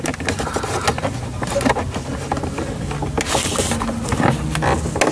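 Plastic trim-removal tool scraping and prying under the edge of a car dashboard speaker grille, with small scattered plastic clicks and ticks as the tight grille is worked loose and a sharper click near the end.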